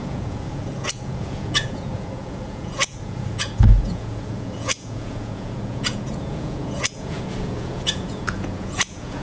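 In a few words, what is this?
scissors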